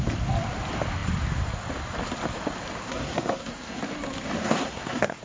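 Hollow plastic ball-pit balls clattering and rattling against each other as children dig through a pool full of them with their hands. A low wind rumble on the microphone fades out about one and a half seconds in.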